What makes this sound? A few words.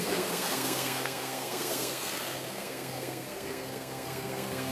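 ocean surf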